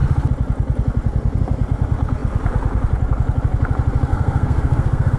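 Motorcycle engine running steadily at low road speed, its exhaust a fast, even beat, as the bike rides over a rough unpaved stretch of road.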